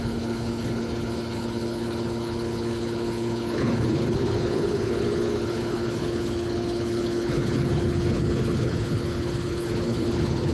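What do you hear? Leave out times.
Hydraulic power unit of a metal baler running: electric motor and piston pump giving a steady hum.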